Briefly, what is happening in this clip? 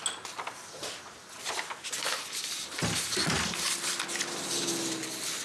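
Sheets of paper rustling and being shuffled.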